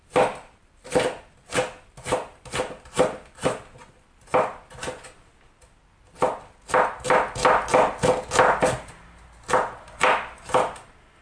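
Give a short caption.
Kitchen knife chopping a red onion on a wooden cutting board: sharp knife strikes on the board in runs of quick strokes, with short pauses between runs.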